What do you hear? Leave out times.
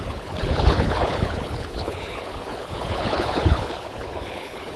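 River rapids rushing steadily.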